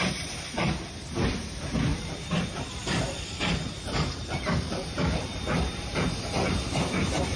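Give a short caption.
Steam locomotives R766 and 5917, running double-headed, hiss steadily as they vent steam from the leading engine's cylinder cocks.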